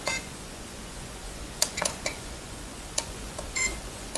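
Handheld RC radio transmitter's buttons clicking about half a dozen times, with three short high key beeps, as its menus are stepped through to set up a new model.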